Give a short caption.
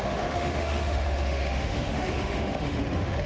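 A freight train hauled by British Rail Class 66 diesel locomotives passes close by: engines running, with the wheels rolling and clicking over the rail joints.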